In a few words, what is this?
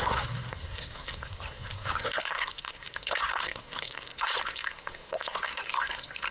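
fly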